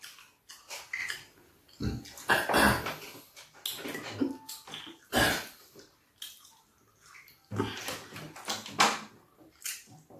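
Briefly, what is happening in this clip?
Close-up wet mouth sounds of eating fufu with slimy ogbono (draw) soup: irregular smacking, squelching and chewing.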